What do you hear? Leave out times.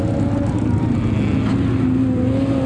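Autocross race cars running flat out on a dirt track, several engines revving together.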